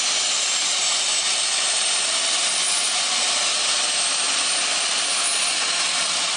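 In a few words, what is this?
turbine engine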